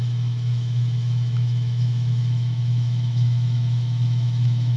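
A steady low hum with a few faint steady higher tones over it, unchanging throughout, with no typing or clicks.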